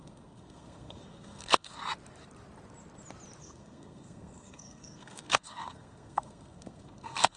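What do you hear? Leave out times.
Knife chopping vegetables on a cutting board.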